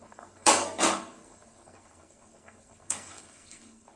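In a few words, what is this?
pots and pans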